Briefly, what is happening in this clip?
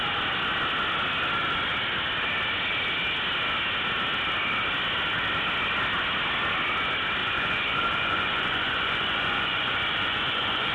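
ATV engine running steadily while the quad is ridden along a trail. It is loud and holds an even pitch throughout, with no revving up or down.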